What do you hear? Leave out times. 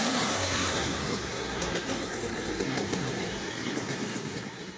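Honda CR85 single-cylinder two-stroke engine idling.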